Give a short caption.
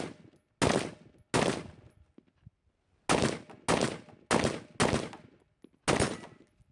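AR-15 rifle fired semi-automatically in quick strings.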